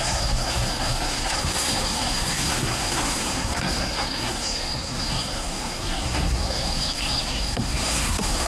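An insect trilling on one steady high pitch, with scattered snaps and rustles of grass and brush being handled.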